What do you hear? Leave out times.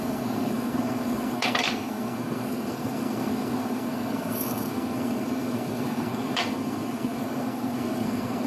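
Steady hum and hiss, broken by a handful of sharp clinks as spice jars are handled over a stainless steel soup pot.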